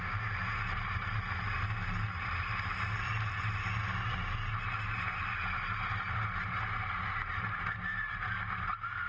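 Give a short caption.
Competition car's engine heard from inside the cabin, driven hard on a gravel course: its pitch climbs and drops repeatedly as the driver accelerates, lifts and changes gear, over a constant rumble of tyres on loose gravel.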